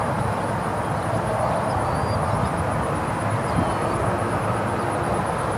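Steady high-pitched insect chorus over a low, even background rumble, with a few faint short bird chirps.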